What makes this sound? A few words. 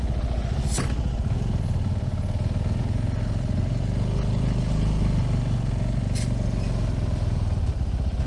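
motorcycle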